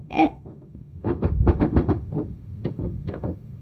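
A door's metal knob and latch clicking and rattling as the knob is turned and the door worked open: a click at the start, then a rapid run of light clicks and rattles in the middle.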